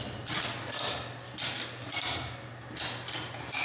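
Sharp metallic clicks, about two a second at an uneven pace, from hand tools worked at the front wheel and axle of a Model A Ford. A steady low hum runs underneath.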